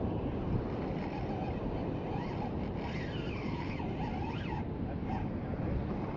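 Steady rush of surf washing over the rocks mixed with wind buffeting the microphone.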